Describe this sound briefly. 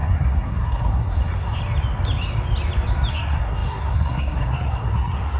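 Wild birds chirping and singing, many short calls overlapping.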